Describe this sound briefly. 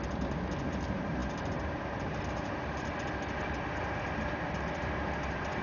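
Inside a moving passenger train carriage: the steady running noise of the train on the rails, an even rumble and rattle with a few steady whining tones over it.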